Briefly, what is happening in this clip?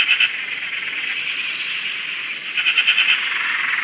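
Frog chorus.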